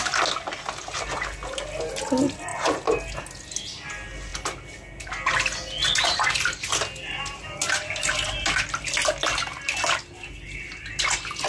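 Water splashing and sloshing in a plastic basin as hands scoop warm water and rub it over a wet cat's fur, in many short, irregular splashes.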